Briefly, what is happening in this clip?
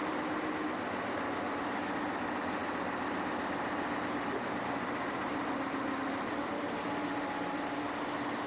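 Ship's engine running steadily under a constant rush of noise.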